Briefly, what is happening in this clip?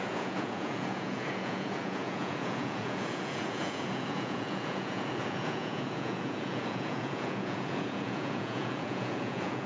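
Bombardier R142 subway train rolling into an underground station and slowing to a stop. Steady wheel-on-rail rumble with some clickety-clack, a low hum and a faint high electric whine.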